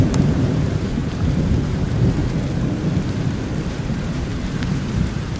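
Long, low rumble of rolling thunder, slowly fading.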